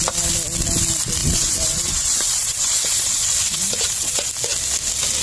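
Chopped onions sizzling in hot oil in a wok. A metal spatula scrapes and taps against the pan as they are stirred, giving repeated short clicks over the steady sizzle.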